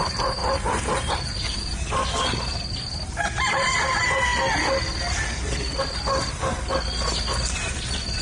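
A rooster crowing about three and a half seconds in, with short clucking calls around it. A short high chirp repeats every second or so in the background.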